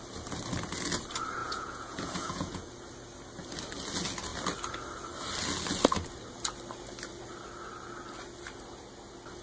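Dog ripping and shredding a mesh bath sponge with its teeth: scratchy tearing and crinkling in several bursts, with a few sharp snaps about five and a half seconds in.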